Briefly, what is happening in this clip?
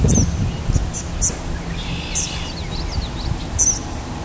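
Birds chirping: short, high chirps scattered throughout.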